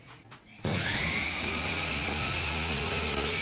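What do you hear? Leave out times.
Several sharp snaps from a pneumatic brad nailer.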